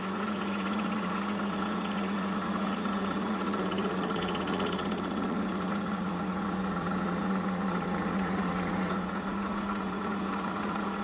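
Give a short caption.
Small metal lathe running with a steady hum while a 7 mm twist drill is fed into a spinning phosphor bronze bush to enlarge its bore.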